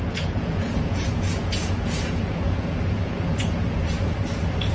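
Close-up eating sounds: chewing with a few sharp wet mouth clicks while biting into sauce-soaked seafood-boil food, over a steady low hum.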